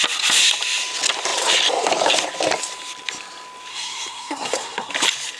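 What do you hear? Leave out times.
Handling noise from a wooden Quran stand with a metal adjustable post: irregular scrapes, rustles and sharp clicks and knocks as the loose, floppy stand is moved and readjusted.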